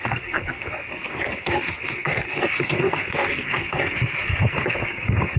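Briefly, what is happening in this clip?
A metal spatula stirs and scrapes fried dried buffalo meat (sukuti) in a black wok, making scattered clicks and knocks over a faint steady hiss.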